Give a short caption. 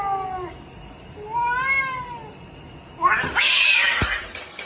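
Cat meowing.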